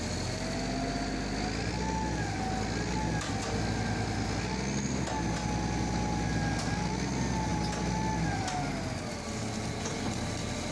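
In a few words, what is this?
machine engine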